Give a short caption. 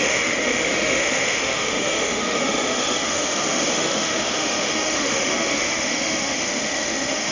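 Piranha 4005 handheld 12-volt car vacuum cleaner running steadily, its small motor whining as the crevice nozzle sucks up dust and grit.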